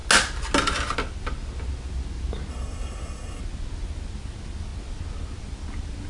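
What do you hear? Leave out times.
Clear plastic CPU clamshell case being handled and opened: a run of small crackling clicks.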